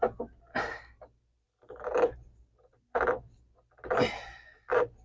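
A series of short scraping strokes, roughly one a second, as a tool is worked through a rust-packed hole in a Harbor Freight miter saw.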